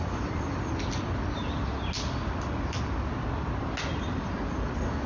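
Outdoor background: a steady low rumble, with three short sharp clicks in the middle.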